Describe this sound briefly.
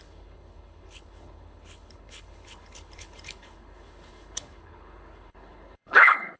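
Small grooming scissors snipping a Yorkshire terrier's long coat: a run of short, sharp snips over a faint steady hum.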